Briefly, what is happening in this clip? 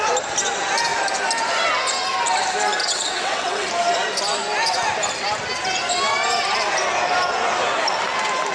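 A basketball bouncing on a hardwood gym floor with sharp knocks, under many overlapping voices of players and spectators shouting and talking in the gym.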